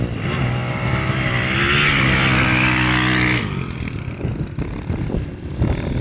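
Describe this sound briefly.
Dirt bike engines revving up and down repeatedly as the bikes accelerate and slow.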